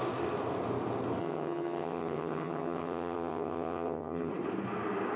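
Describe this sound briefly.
A war documentary's soundtrack heard through a hall's loudspeakers: a dense, steady roar like jet aircraft in flight.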